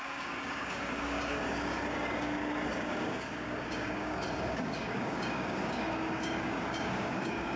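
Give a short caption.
A two-axle diesel shunting locomotive passes close, its engine running, hauling a train of covered boxcars that roll over the track.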